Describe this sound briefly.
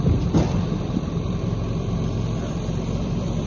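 Skid steer engine running steadily while it loads heavy oak blocks into a truck bed, with a few knocks of wood landing.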